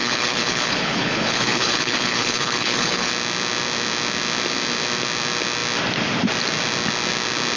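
Steady faint electrical hum and hiss with a thin high whine, the background noise of the recording setup, dipping briefly twice, with one small click near the end.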